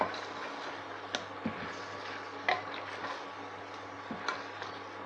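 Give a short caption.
Chicken masala being stirred in an aluminium pressure cooker.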